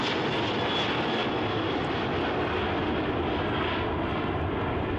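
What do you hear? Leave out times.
Boeing 747-400's four turbofan engines at takeoff thrust, a loud steady roar as the jet lifts off and climbs away, its tone drifting slowly lower.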